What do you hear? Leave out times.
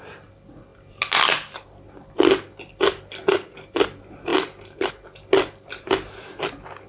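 A person biting and chewing crunchy raw vegetables close to the microphone.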